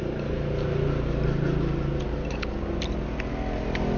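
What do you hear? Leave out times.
A motor vehicle passes by.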